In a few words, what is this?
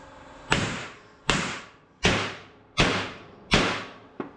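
hammer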